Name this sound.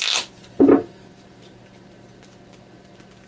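duct tape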